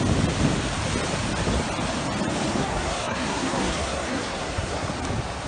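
Ocean surf breaking and washing up over the sand, a steady rushing noise of waves and foam.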